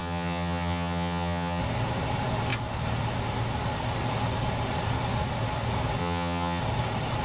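Electric fan running with a steady, even hum, with one faint click about two and a half seconds in.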